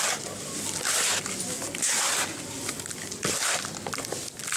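Hands crushing and crumbling clumps of dry, dark dirt in a plastic tub: gritty crunching rushes as handfuls break apart and sift down, five of them, about one a second.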